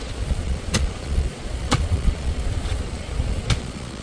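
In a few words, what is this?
knocks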